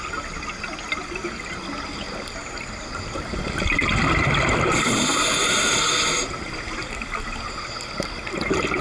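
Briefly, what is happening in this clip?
Muffled underwater noise heard through a camera housing.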